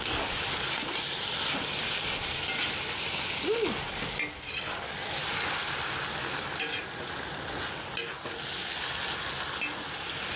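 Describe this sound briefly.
Chopped bacon, pork and ham frying in oil in a steel discada (cowboy wok), with a steady sizzle.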